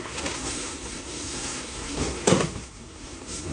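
Rustling and rubbing of a sleeping pad and nylon sleeping bag being handled and laid out on a camp cot, with a few small knocks and one soft thump about two seconds in.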